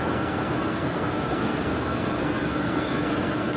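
Steady machinery noise, a constant hum and hiss with a couple of steady tones, that cuts off abruptly near the end.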